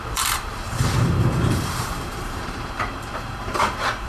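A sharp click about half a second in, then a low rustle for about a second and two lighter knocks near the end: hand handling and movement at a workbench, a model being lifted off a shelf.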